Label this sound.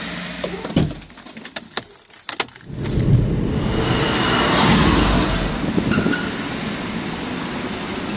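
car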